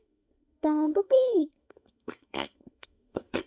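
A child's voice finishes a held sung note, then calls "Bumblebee!" with a falling pitch, followed by a few short soft clicks.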